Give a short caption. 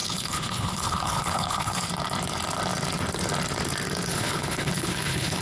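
Tea being poured, a faint steady trickle of liquid into a cup.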